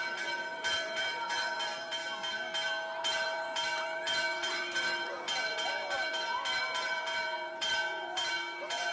Largo de São Gonçalinho, Aveiro, Portugal - Chuva de cavacas e sinos
Chuva de cavacas e sinos nas Festas de S. Gonçalinho